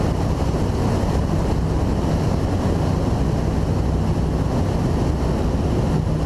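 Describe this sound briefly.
2002 Formula 292 Fastech powerboat running at speed: a steady low engine drone under rushing water from the hull and wind buffeting the microphone.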